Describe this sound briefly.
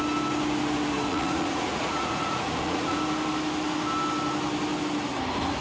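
Case IH Quadtrac 620 tracked tractor running, its 16-litre six-cylinder diesel engine working as the machine moves across the yard.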